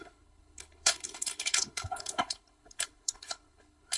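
Crinkling and crackling of a foil trading-card pack wrapper being picked up and handled, then a few sharp clicks near the end as it is cut open with scissors.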